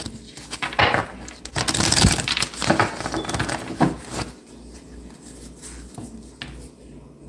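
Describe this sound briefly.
A tarot deck being shuffled by hand: quick flicks and slaps of the cards.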